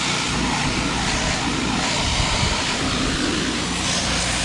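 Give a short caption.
Pressure washer running, its jet hissing steadily against steel tractor sheet-metal panels, rinsing off paint and rust loosened in an electrolysis tank. A steady low hum from the machine runs under the spray.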